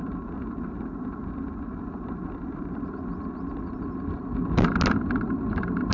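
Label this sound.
bicycle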